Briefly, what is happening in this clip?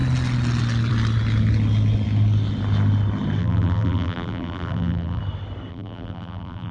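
Single-engine WWII German fighter's piston engine and propeller making a low, fast flyby.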